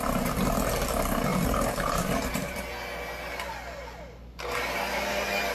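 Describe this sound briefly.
Electric KitchenAid hand mixer running with its beaters in a stainless steel bowl of creamed butter, sugar and egg batter.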